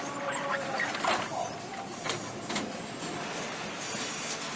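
Engine assembly line running: a steady machinery noise, broken by scattered short clicks and knocks of tools and parts being handled.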